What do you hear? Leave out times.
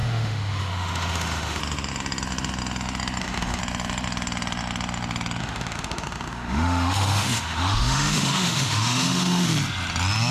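Petrol brushcutter with a nylon line head.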